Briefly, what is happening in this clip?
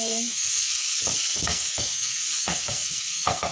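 Minced pork sizzling as it fries in oil in a non-stick pan, with a wooden spatula scraping and knocking against the pan as it is stirred, many short strokes over a steady sizzle.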